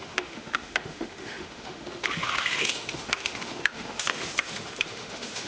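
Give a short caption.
Large hailstones striking the house in irregular sharp knocks over the steady hiss of heavy rain.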